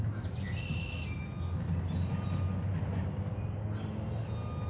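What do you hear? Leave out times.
Birds chirping and singing over a low steady rumble of traffic.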